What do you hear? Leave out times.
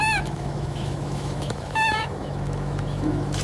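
Baby monkey giving short, high-pitched calls.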